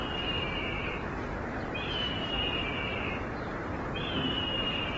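A bird calling faintly three times, about two seconds apart, each call a long, even, high whistle lasting over a second.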